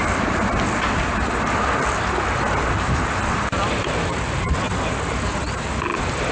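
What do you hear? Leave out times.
Insects in tall summer grass chirring in a steady, high-pitched buzz.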